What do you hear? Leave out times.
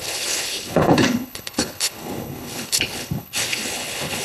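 Metal fork clinking and scraping against a ceramic dinner plate as rice noodles are stirred and picked up, in irregular knocks.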